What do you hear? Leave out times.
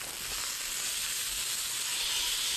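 Slices of beef sizzling on a small domed grill pan over a solid-fuel burner: a loud, steady frying hiss.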